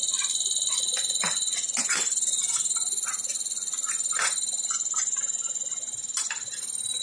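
Scattered light metallic clicks and taps as a small screwdriver works on an LCD monitor's mainboard and its metal chassis, about five sharp ones, the clearest around one and a half and four seconds in. Under them runs a steady faint high-pitched whine.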